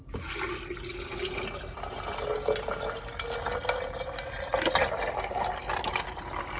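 Tamarind water poured in a steady stream from a plastic pitcher into a glass pitcher full of ice cubes, splashing, with scattered clicks from the ice. The filling note rises slowly as the pitcher fills.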